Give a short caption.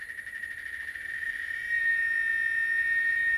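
Cicada singing.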